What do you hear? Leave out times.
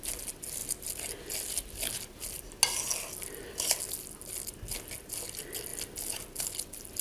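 A spoon stirring and scraping a wet minced-beef stuffing mixture in a stainless steel bowl, with irregular clicks of the spoon against the metal.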